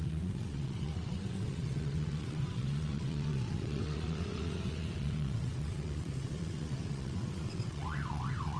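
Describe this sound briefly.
Many motorcycle engines running together, a steady low sound.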